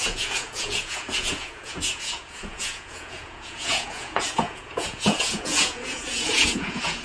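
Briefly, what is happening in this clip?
Handling noise from a hand-held phone: rubbing and rustling against the microphone as it is carried and panned around.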